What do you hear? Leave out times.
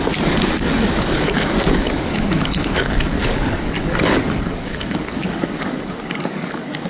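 Snowboard scraping over snow.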